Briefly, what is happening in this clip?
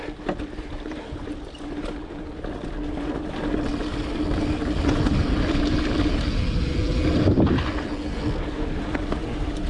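Mountain bike being ridden along a dirt trail: continuous rumble and rattle of the tyres and bike over the ground, with a steady hum under it and a few sharper knocks.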